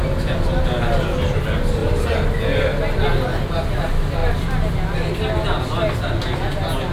London Gatwick Airport (LGW), West Sussex, UK - shuttle ride to north terminal
London Gatewick airport, shuttle ride to the north terminal, elevator, airport ambience
(Sony PCM D50, OKM2 binaural)
5 June, 14:30